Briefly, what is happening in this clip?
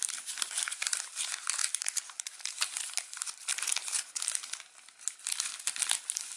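Clear plastic zip-lock bag crinkling and rustling as it is handled, opened and emptied.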